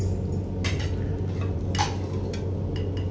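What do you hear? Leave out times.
A few light clinks of a steel ladle against steel bowls and a steel pot as curry is served, over a steady low hum.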